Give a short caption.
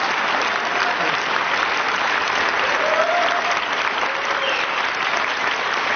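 A large audience applauding steadily throughout.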